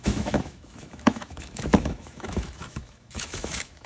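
A cardboard shoebox being opened by hand: a few sharp knocks and scrapes as the lid comes off, then tissue paper rustling near the end.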